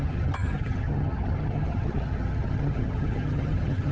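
Outdoor city ambience: a steady low rumble of surrounding traffic, with one short click about half a second in.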